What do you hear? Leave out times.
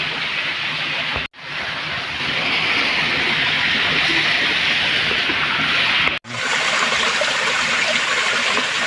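Steady rush of water from a small waterfall pouring over rock.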